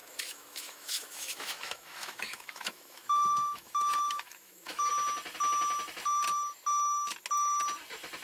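Warning chime of a 2001 Saab 9-5 beeping repeatedly, about twice a second, once the ignition is switched on for a restart attempt. Before it come light clicks and knocks of the door and the key.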